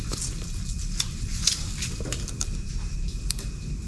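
Footsteps crunching through dry leaves and twigs in undergrowth: scattered sharp crackles over a steady low rumble.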